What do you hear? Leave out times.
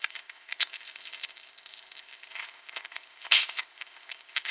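Fast-forwarded workshop sounds.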